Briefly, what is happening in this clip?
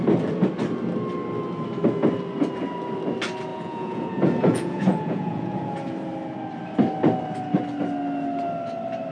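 Running sound inside the motor car of a JR Kyushu 303 series electric train: wheels clacking over rail joints over a steady rumble.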